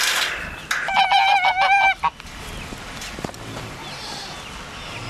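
Domestic grey geese honking: a quick run of nasal honks about a second in, lasting about a second, after a short hissing noise at the start.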